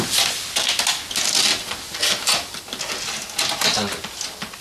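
Irregular plastic clicks and knocks of a VHS videocassette being handled and loaded into a video recorder, the sharpest at the very start.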